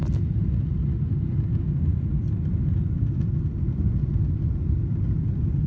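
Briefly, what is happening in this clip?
Steady low rumble of jet airliner cabin noise in flight, the engines and rushing air heard through the fuselage.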